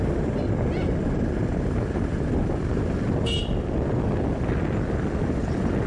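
Bajaj Pulsar 220F motorcycle being ridden, its engine and wind rush on the on-bike camera microphone making a steady, loud noise. A short horn beep sounds about three seconds in.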